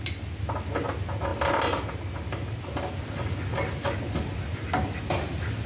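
Scattered light metallic clinks and knocks at irregular times. Steel bolts with lock washers and a steel tie-down bracket are being handled and set against a tractor's rear frame.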